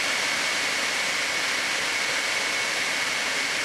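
Universal motor from a Campbell-Hausfeld direct-drive oilless air compressor running free with no load at very high speed: a steady high whine over a loud, even hiss.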